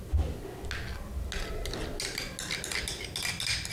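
Metal spoon clinking and scraping against ceramic bowls as thick ground-rice paste is spooned from one bowl into another. A dull knock about half a second in, then a run of quick clinks from about a second and a half.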